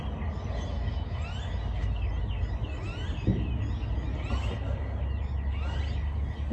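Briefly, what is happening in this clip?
Birds chirping outdoors: many short rising calls, repeated throughout, over a steady low rumble.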